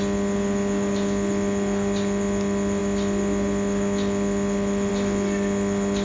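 Steady electrical mains hum, a low buzz with overtones, with faint ticks about once a second.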